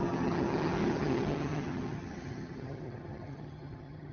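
Motor vehicle going by, a steady engine hum under road noise, loudest about a second in and then fading away over the next few seconds.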